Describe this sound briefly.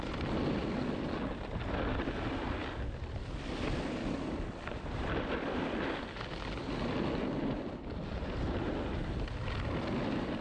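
Snowboard edge scraping and carving over groomed snow, swelling and easing with each turn, under a steady rush of wind on the microphone.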